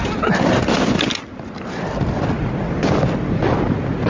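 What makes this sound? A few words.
footsteps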